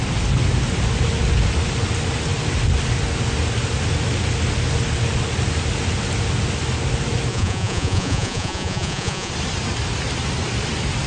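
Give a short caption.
Steady hiss of rain and hail falling on wet pavement.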